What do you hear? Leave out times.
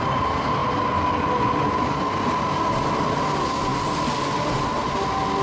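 E4 series MAX double-decker Shinkansen pulling into a station platform and rolling slowly past.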